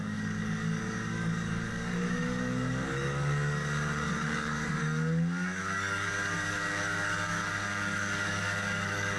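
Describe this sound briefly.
Flying boat's engine running steadily at low throttle.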